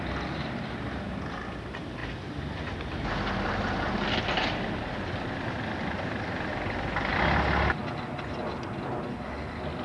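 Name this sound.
vehicle engine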